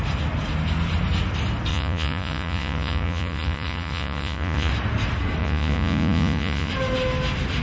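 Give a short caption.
Steady rumble of city street traffic, with a cloth rubbing over the surface of a stone statue.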